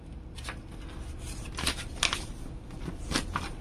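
A folded paper instruction leaflet crinkling and rustling as it is unfolded by hand: a handful of short, crisp crackles, the loudest about two seconds in.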